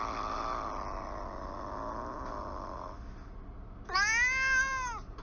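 A house cat meowing twice. The first meow is long and drawn out, rising and then slowly falling in pitch; the second, near the end, is shorter and arched.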